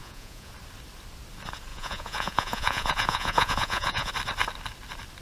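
Baitcasting fishing reel being cranked to retrieve line, a fast rasping whir of clicks that swells about one and a half seconds in and dies away about four and a half seconds in.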